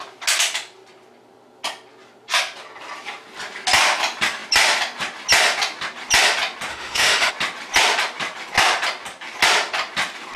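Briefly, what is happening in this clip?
Pellet gun fired over and over at a tin can, about a dozen sharp shots, each with a short decaying tail. The first few come at uneven gaps.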